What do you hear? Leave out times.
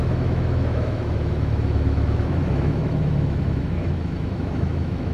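Steady low mechanical hum of a machine running.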